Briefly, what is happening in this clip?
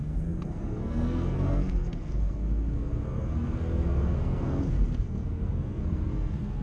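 BMW E36 328i's 2.8-litre straight-six petrol engine accelerating through the gears, heard from inside the cabin.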